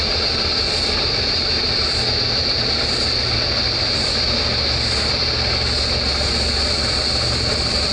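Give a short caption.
Loud, steady, piercing drone of cicadas, with the low rumble of an approaching 48 class diesel-electric locomotive underneath.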